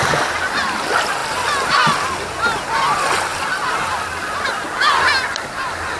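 A flock of gulls calling overhead, many short cries overlapping. A single sharp click about five and a half seconds in.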